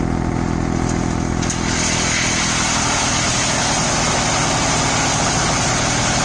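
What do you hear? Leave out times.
A tractor engine drives a tree-branch wood chipper, running steadily under load as green branches are fed in and chipped.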